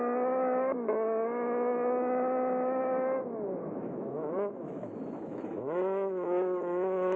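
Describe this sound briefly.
Datsun 1600 (P510) rally car's engine driven hard on a gravel lap. The revs climb and drop again and again, with several sudden lifts off the throttle, and the induction and exhaust sound is heard together.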